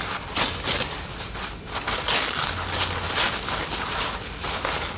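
Thin white paper wrapping rustling and crinkling as it is peeled off a potted plant, in a string of short, irregular rustles.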